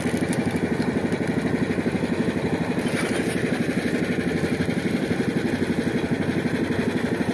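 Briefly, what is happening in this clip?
A small fishing boat's engine running steadily at idle, with a few faint clicks.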